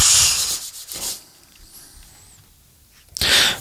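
A man sighs, a long breath out into a close microphone that fades over about a second, then near the end draws a short breath in.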